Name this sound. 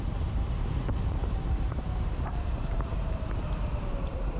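electric bike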